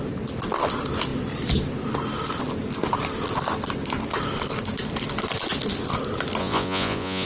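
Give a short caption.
Clear plastic wrapper on a trading-card pack crinkling and tearing as it is pulled off by hand.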